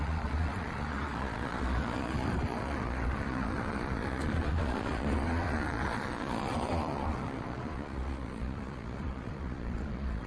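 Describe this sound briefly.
Street traffic: cars passing close by with engine rumble and tyre noise.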